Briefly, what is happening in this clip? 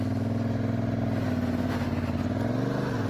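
Yamaha Ténéré 700's parallel-twin engine running under way on a dirt track.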